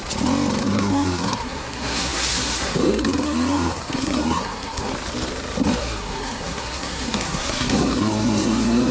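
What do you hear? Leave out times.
Beta 200 RR two-stroke dirt bike engine being ridden through technical trail.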